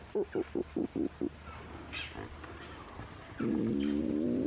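Spider monkey calling: a quick run of short calls, about five a second, then after a pause one long wavering call near the end.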